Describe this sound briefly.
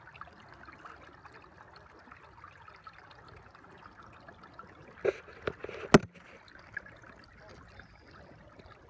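Steady trickling water.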